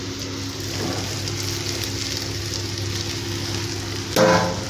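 Tomato and capsicum masala frying in a steel kadai, a soft steady sizzle with a low hum under it, as cooked rice is tipped in on top. A sudden loud clank near the end.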